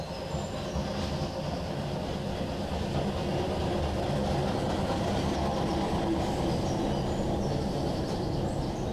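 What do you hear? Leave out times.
Narrow-gauge park railway train, a small diesel locomotive pulling open passenger cars, passing close by on the track.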